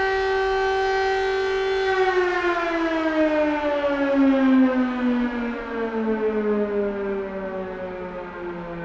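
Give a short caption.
A siren sounding.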